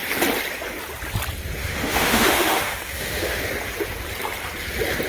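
Shallow lake water lapping and sloshing in uneven swells every second or so, with wind rumbling on the microphone.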